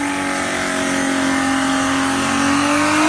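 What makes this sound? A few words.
car engine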